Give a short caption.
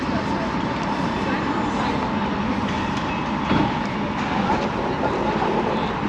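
Outdoor town-square ambience.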